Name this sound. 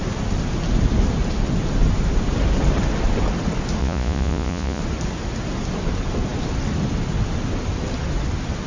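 thunderstorm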